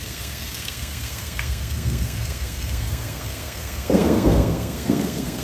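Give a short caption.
Heavy rain falling steadily in a thunderstorm.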